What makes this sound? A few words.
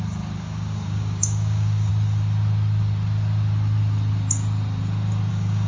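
northern cardinal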